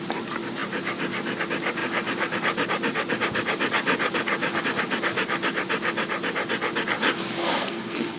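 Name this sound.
dog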